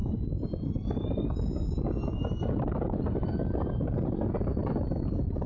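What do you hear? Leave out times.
Allard J2's V8 engine under racing load, heard from the open cockpit over heavy wind rush.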